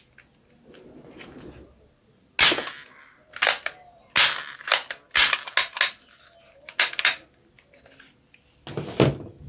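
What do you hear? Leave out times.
Plastic toy pump-action foam dart shotgun being worked and fired: about ten sharp plastic clacks and snaps at irregular intervals.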